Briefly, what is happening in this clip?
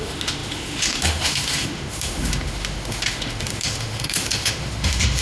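Plastic joints and panels of an Optimus Prime Transformers figure clicking irregularly as hands fold and reposition its parts.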